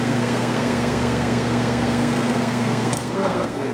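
Indistinct voices over a steady low hum. A click about three seconds in, after which the background changes.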